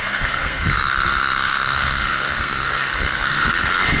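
FMS Ranger 1220 model plane's electric motor and propeller whining at a steady pitch, then rising in pitch about three and a half seconds in as the throttle is opened for takeoff, with wind rumbling on the microphone.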